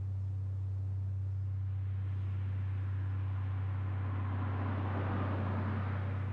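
A car drives past on the road: its tyre and engine noise swells over a few seconds, is loudest a little past the middle, then fades. A steady low hum runs underneath throughout.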